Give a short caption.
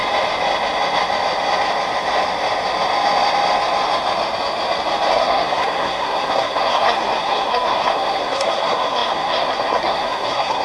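HO-scale model freight train running along the track: a steady whir and clatter from the locomotive's motor and the wheels on the rails.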